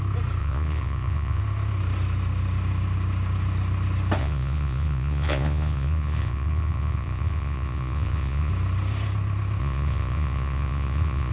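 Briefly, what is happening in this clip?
Heavy equipment engine running steadily at a constant speed.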